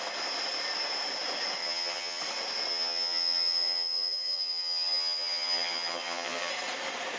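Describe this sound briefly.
Freight cars rolling past on the rails, a continuous clattering of wheels on track.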